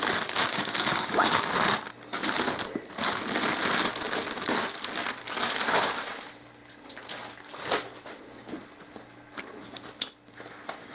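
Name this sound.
plastic bag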